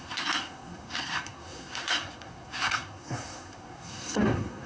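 Tall wooden salt and pepper mills grinding over a pizza: a series of short crunching strokes about once a second as the mill is twisted. A single sharp wooden knock near the end, the loudest sound, as a mill is set down on the counter.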